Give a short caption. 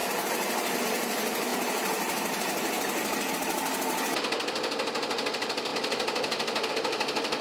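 Electric chaff cutter running steadily, its belt-driven flywheel blades chopping green fodder fed into the chute.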